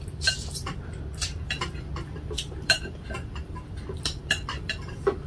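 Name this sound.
cutlery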